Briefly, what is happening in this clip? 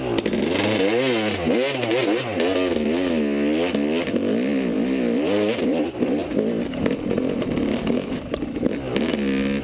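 Yamaha YZ250 two-stroke dirt bike engine, heard from the bike itself.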